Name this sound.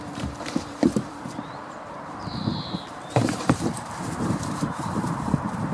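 goat hooves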